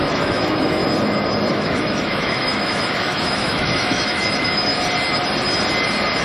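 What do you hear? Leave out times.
Airbus A380's four turbofan engines running at takeoff thrust, a steady loud jet noise with a thin whine held over it.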